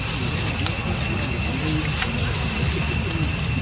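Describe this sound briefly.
Steady high-pitched drone of forest insects.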